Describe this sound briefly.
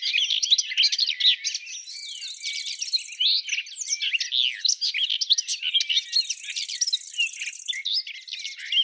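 Small songbirds chirping and twittering in quick, busy bursts that pause now and then.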